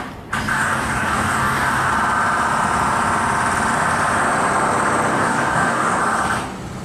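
A loud, steady engine or motor running: it starts abruptly, breaks off briefly just under half a second in, then runs evenly and drops away about six and a half seconds in.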